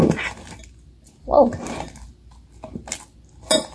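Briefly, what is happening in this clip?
Plastic spoon stirring fluffy slime in a glass bowl: sticky clicks and squishes.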